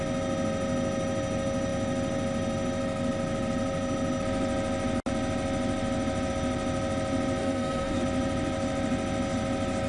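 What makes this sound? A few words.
machine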